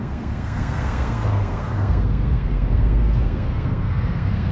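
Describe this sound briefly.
Road traffic: cars passing by one after another over a steady low rumble.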